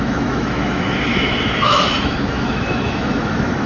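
Steady rumbling background noise from a television film's soundtrack, played through the TV's speakers, with a faint short tone about two seconds in.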